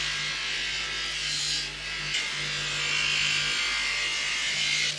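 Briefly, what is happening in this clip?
Knife blade being wet-sanded by hand, a quiet rhythmic rubbing of sandpaper strokes.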